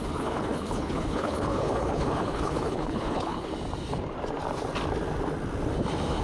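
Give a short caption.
Continuous riding noise from a mountain bike on a trail: wind rushing over the microphone mixed with the steady rattle and rumble of tyres and frame over rough ground.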